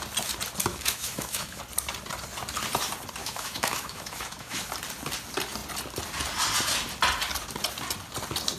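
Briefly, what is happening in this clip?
Newborn Gordon setter puppies suckling from their mother: rapid, irregular wet smacking and clicking, with a few louder moments.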